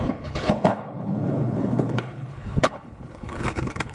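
Skateboard wheels rolling over rough asphalt, with sharp cracks of the board, the loudest just before three seconds in, as a street trick fails and the skater bails.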